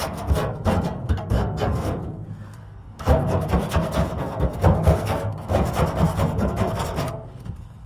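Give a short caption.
Hand scraper scraping old sound-deadening material off the bare steel roof panel inside a Chevrolet Caprice, in bursts of rapid rasping strokes.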